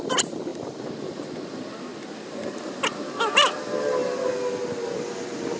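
A few sharp clicks of wire terminals being handled and pushed together, one near the start and a cluster about halfway through. From about halfway on, a faint steady tone slowly drops in pitch in the background.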